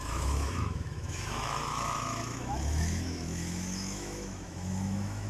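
Honda automatic scooter's small engine running as it pulls away on a test ride, its note rising and falling from about halfway through.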